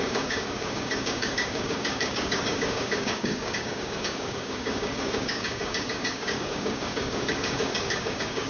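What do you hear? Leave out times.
Volvo 850 T5's turbocharged 2.3-litre inline-five engine idling steadily, with a dense fine ticking under an even hiss.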